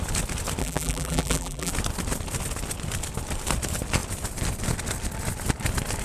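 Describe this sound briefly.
Strong mountain wind gusting against the tent and buffeting the microphone: a steady low rumble with many quick snaps of flapping tent fabric.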